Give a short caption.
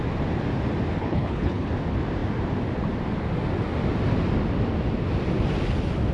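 Rough seawater surging and washing against the rock wall, a steady rushing noise, with wind buffeting the microphone.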